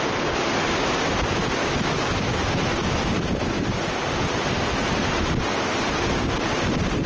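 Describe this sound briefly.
Steady rush of a creek running high and turbulent after rain, pouring over and below a dam, with wind buffeting the microphone.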